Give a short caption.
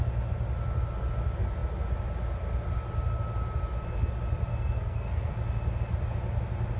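Scania N250UD bus on the move, heard inside the cabin: its five-cylinder diesel and ZF Ecolife automatic gearbox run at a steady cruise with a deep constant drone and tyre and road noise.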